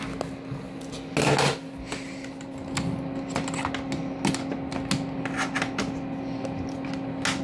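Scattered clicks, taps and rattles of a USB cable and plug being handled and pushed into a port on the back of an iMac, with one loud short clatter about a second in. A steady low hum runs underneath.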